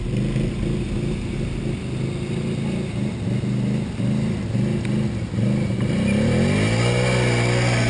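ATV engine running hard as the quad churns through a muddy field: the revs waver up and down in short pulses, then climb about two-thirds of the way through and hold high near the end.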